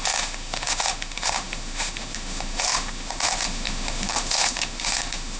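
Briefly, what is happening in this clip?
Plastic face-turning octahedron twisty puzzle being turned by hand: a string of sharp, irregular clicks and clacks as its layers are twisted and snap into place. The rapid repeated turns of the r U r' U' sequence swap two center pieces.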